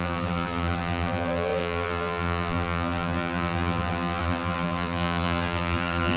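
R179 subway train standing at the platform with its equipment humming after the doors close. A hiss comes up about two thirds of the way in, and near the end the train starts to pull out, getting louder with a steady two-tone motor whine.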